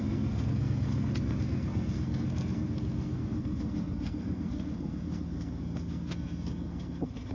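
1996 Dodge Ram pickup's V8 engine running steadily as the truck drives off, growing gradually fainter as it pulls away.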